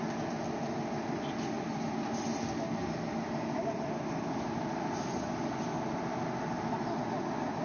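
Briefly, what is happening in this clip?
Film-wrapping packaging machine with a heat-shrink tunnel running: a steady, loud mechanical noise from the tunnel and its roller conveyor.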